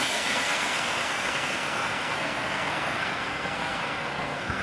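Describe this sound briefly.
A vehicle driving past on a snow-covered street.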